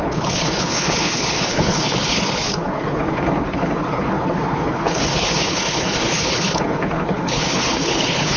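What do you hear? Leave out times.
Homemade drum sander running with a steady motor hum.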